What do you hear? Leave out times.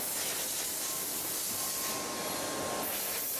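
Steady loud hiss of factory machinery.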